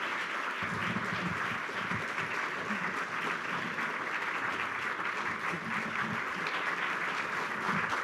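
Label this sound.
applause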